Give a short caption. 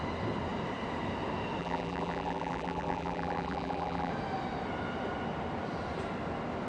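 Running noise inside an electric commuter train car: a steady rumble of wheels on rails, with the traction motors' whine slowly falling in pitch as the train slows.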